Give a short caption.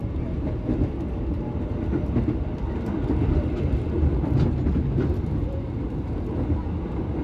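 KRL Commuterline electric train running at speed, heard from inside the carriage: a steady rumble of wheels on rail, with a few sharp clicks along the way.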